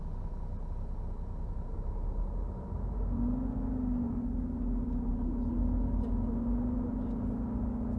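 Semi truck's diesel engine running with a low rumble heard from inside the cab as the truck creeps forward. About three seconds in a steady humming drone joins it, wavering a little at first and then holding.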